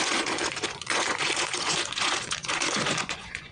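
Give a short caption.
Clear plastic zip-lock bag being opened and handled, crinkling irregularly.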